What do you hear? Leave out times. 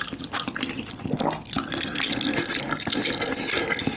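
Slurping and chewing of sauce-coated flat Chinese glass noodles: wet, sticky smacking with many small clicks and louder slurps.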